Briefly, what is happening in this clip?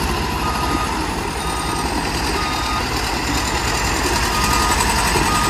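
A John Deere 310J backhoe loader's four-cylinder diesel engine revs up and down as the backhoe boom and bucket are worked.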